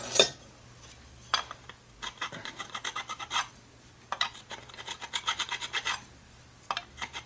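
Small hand file rasping over the edge of an aluminium piston crown in three runs of quick short strokes, about five a second, after a few handling knocks at the start. The file is knocking the burrs off a sharp spot on the crown that could act as a hot spot.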